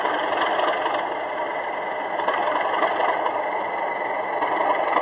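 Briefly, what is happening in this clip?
Class 37 diesel locomotive engine sound, running steadily and swelling louder and softer.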